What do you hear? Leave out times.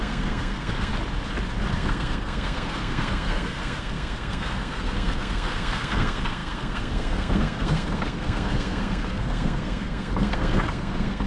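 Steady wind noise buffeting the microphone, with a deep low rumble underneath, unbroken throughout.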